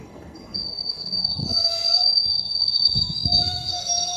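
GO Transit bilevel passenger coaches rolling past with their steel wheels squealing: a steady high-pitched squeal sets in just under a second in, joined by a lower squeal tone, over a few low thuds from the running gear.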